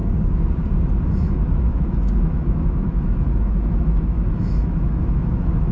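A car driving along a cleared winter road: a steady low rumble of road and tyre noise with the engine underneath. A short, sharp noise comes right at the very end.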